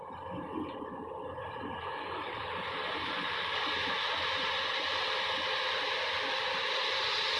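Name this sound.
combine harvester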